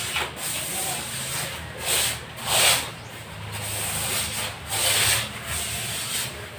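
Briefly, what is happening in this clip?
Paintbrush swishing against a wall in short, irregular strokes as paint is brushed into the edges, over a low steady hum.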